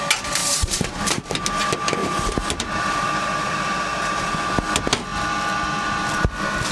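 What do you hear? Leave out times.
Metal sheet pans and wire racks knocking and clanking inside a metal food cabinet as trays are handled, over a steady machine hum.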